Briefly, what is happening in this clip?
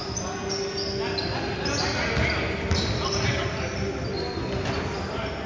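Pickup basketball in a gym hall: a ball dribbled on the hardwood court and short shoe squeaks, with players' voices echoing around the hall.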